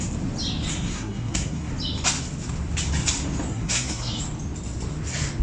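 Short, high-pitched animal chirps, one every second or so, with light taps and clicks between them.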